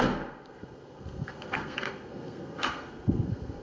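An interior door's lever handle and latch clicking sharply as the door is opened, followed by a few lighter clicks and a soft knock.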